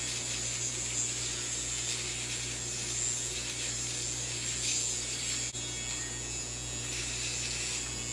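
Finishing Touch Flawless battery-powered facial hair remover buzzing steadily as it is run over the skin of the cheek and jaw.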